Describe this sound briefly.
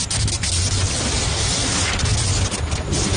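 Aerosol can of web-type spray adhesive hissing as it is sprayed over a headliner backboard, in long passes with a few brief breaks. A low rumble runs underneath.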